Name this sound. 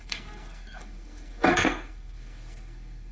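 clicking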